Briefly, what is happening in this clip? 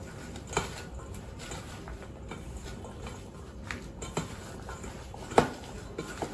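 A hand mixing a soft mashed potato, cheese and corn mixture in a stainless steel bowl: faint irregular squishing and patter, with a few sharp clicks.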